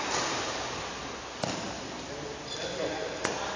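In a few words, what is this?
badminton racket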